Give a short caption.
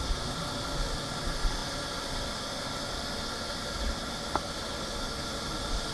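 Compressed-air paint spray gun hissing steadily as it sprays paint.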